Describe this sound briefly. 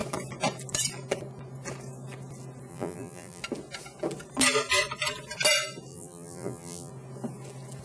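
Dishes and cutlery clinking and clattering.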